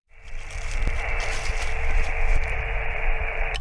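Amateur radio transceiver's speaker hissing with static, the hiss narrowed to a band like a voice channel, starting suddenly just after the start over a low rumble. Near the end a man's voice comes in.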